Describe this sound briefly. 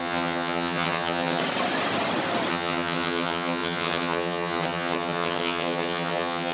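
Small waterfall cascading over rocks into a stream pool: a steady rush of water.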